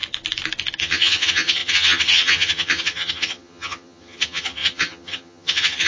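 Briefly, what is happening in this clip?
Typing on a custom 60% mechanical keyboard (roywerkz Integral) with lubed Cherry MX Black linear switches in an aluminium plate and GMK keycaps.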